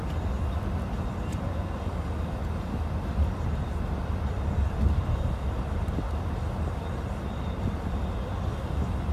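A car driving on a snow-covered road, heard from inside the cabin: a steady low rumble of tyres and engine.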